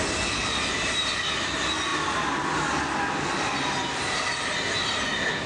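NS ICM 'Koploper' electric intercity train passing close at speed: a loud, steady rush of wheels on rails, with a faint whine that drifts down in pitch as it goes by.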